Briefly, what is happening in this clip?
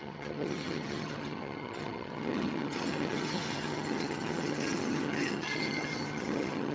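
Reading & Northern diesel freight locomotives and cars rolling past at close range.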